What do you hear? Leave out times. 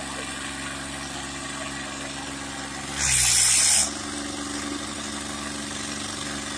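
Farmtrac 60 T20 tractor's diesel engine pulling a harrow under heavy load, revving up and down several times and held at high revs for long stretches. Four loud bursts of hissing noise cut in over it.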